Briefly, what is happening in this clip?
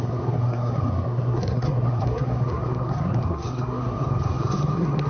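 Running noise of a KiHa 183 series diesel train heard from inside the carriage: a steady low engine drone with wheel and rail noise.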